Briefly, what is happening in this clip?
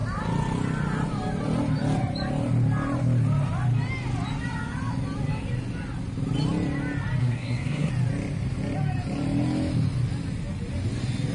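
Motorcycle engines running amid a large crowd of many people talking at once. A dense, steady mix with no pauses.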